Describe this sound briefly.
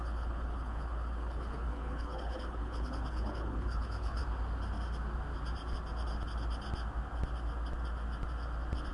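Marker tip scratching on sketchbook paper in repeated quick strokes, colouring in a black area, over a steady low hum.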